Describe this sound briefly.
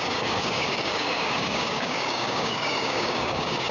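A long freight train of container flatcars rolling past close by: a steady rush of steel wheels on the rails with a rhythmic clickety-clack as the wagons' wheels cross the rail joints.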